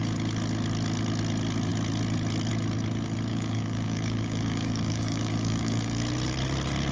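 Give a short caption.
Supermarine Spitfire's Rolls-Royce Merlin V12 engine running at low power as the aircraft taxis, its four-bladed propeller turning.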